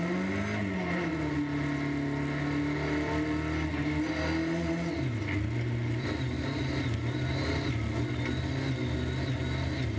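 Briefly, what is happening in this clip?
1300cc stock car engine heard from inside the cockpit at racing speed, its note mostly held steady and dipping and climbing again a few times as the driver lifts and gets back on the throttle through the turns.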